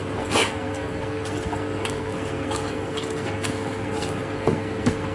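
A man chewing a mouthful of rice with his mouth closed: soft, faint mouth clicks and wet chewing sounds, with a faint steady hum underneath.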